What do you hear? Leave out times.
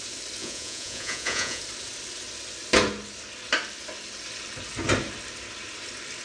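Kitchen tap turned on and running into a stainless-steel sink while dishes are washed, with scattered clinks and knocks of cutlery and crockery against the sink.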